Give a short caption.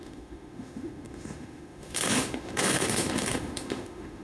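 Nacho cheese tortilla chips crunching as they are bitten and chewed: runs of short, sharp crunches.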